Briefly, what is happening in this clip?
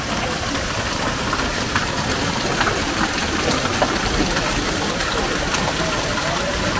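Steady rushing and splashing of water running into the long stone trough of a carved wall fountain, with a few faint scattered clicks over it.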